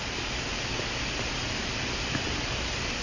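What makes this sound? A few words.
background noise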